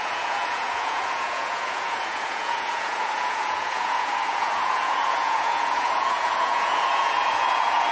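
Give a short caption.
A large audience applauding and cheering.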